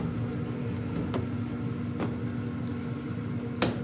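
A steady machine hum with a constant low tone, under a few light clicks as print tongs knock against a darkroom tray while the print is moved around in selenium toner. The sharpest click comes near the end.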